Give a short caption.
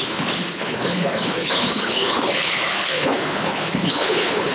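R/C monster trucks racing across a concrete floor.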